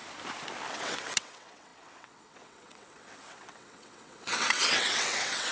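Lit visco fuse of a 200 mm (8-inch) firework shell mortar: after a quieter stretch with faint handling, the fuse catches about four and a half seconds in and burns with a sudden, loud, sputtering hiss.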